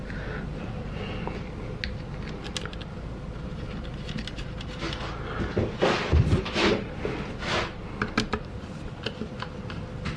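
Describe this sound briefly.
Ertl Case 1030 toy tractor's plastic wheel and rubber tyre being handled and pushed onto the axle.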